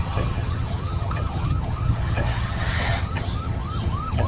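Emergency vehicle siren in a fast yelp, its pitch sweeping up and down about three times a second, faint at first and growing louder toward the end.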